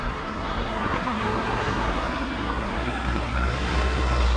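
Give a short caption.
Road traffic on a busy city street: cars passing one after another, each swelling and fading.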